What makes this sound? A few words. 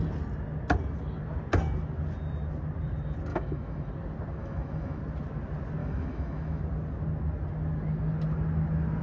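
traffic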